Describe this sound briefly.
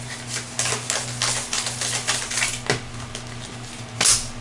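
Tarot cards being handled and drawn from a fanned-out deck on a table: a few sharp clicks and taps, spaced irregularly, over a steady low hum.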